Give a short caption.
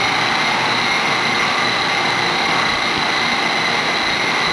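Small electric coaxial-rotor RC helicopter hovering: its motors and twin rotors whir steadily with a high-pitched whine.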